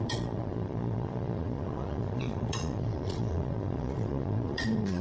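Metal serving tongs and a fork clinking against a glass bowl of lamb chops, a handful of separate sharp clinks a second or more apart, over a low steady hum.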